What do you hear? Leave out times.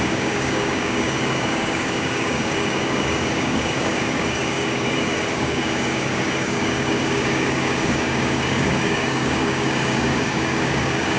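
Haas TM-1 CNC vertical mill running a program: a steady machine whine with several held tones over the hiss of the spindle and coolant spray as it cuts.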